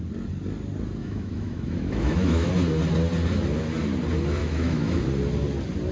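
Motorcycle engine running on a ride, its pitch rising and falling with the throttle. Wind and road noise grow louder about two seconds in.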